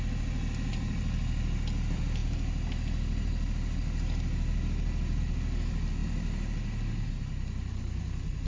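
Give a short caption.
An engine idling steadily, heard from inside a truck cab.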